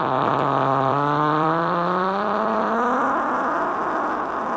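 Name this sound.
dog fart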